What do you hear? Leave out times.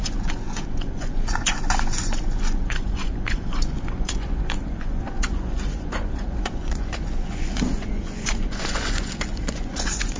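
Dry puffed rice crunching and crackling with many small clicks as it is squeezed and mixed by hand with samosa filling in a stainless-steel bowl.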